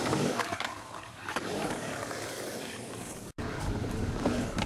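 Skateboard wheels rolling over smooth concrete, with a few sharp clacks of the board. The sound cuts out for an instant about three and a half seconds in, then the rolling goes on.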